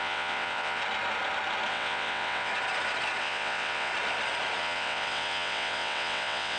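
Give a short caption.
Homemade electric wood lathe running steadily, a hand turning tool scraping and cutting the spinning wooden spindle.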